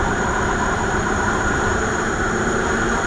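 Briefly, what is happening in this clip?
Motorcycle cruising at highway speed: a steady rush of wind over the microphone with the engine's drone underneath.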